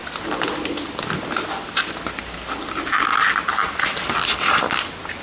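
Pages of a small hardcover book being handled and turned: soft paper rustling and little clicks, with a louder burst of crinkling for about a second a little past halfway as the page turns over.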